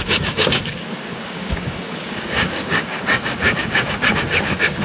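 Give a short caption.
Hand saw cutting through dead wood with quick, even back-and-forth strokes, in three spells broken by short pauses.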